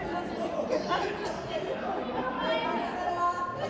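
Several people talking over one another in lively overlapping chatter.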